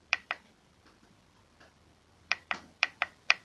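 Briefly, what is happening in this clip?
Push button on the base of a small LED lamp being clicked in quick runs of three to eight presses.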